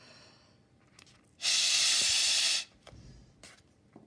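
Breath blown hard through a drinking straw into a paper funnel holding a ping pong ball: one breathy rush of air lasting just over a second, starting about one and a half seconds in.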